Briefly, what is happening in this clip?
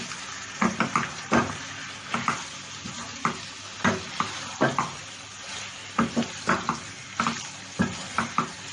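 Wooden spatula stirring pasta and vegetables in a non-stick frying pan.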